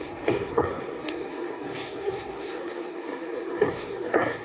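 A utensil stirring and scraping onions and spice powders around a nonstick pan, with several sharp knocks against the pan, over a steady hum from the induction cooktop.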